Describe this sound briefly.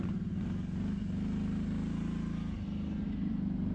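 Kawasaki Brute Force 650i ATV's V-twin engine working while plowing snow, its revs rising and falling.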